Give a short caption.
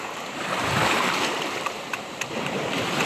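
Waves washing on the shore: a rushing noise that swells and eases, with a few faint clicks.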